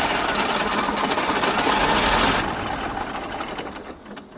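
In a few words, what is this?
truck engine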